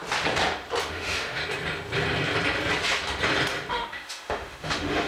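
A chair being moved into place and sat in: a run of knocks and scraping.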